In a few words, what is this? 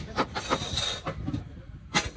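construction work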